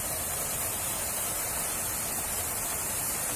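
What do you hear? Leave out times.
KS 9300 combine harvester running steadily at work, cutting and threshing standing wheat: a loud, even mechanical din with a deep low hum underneath.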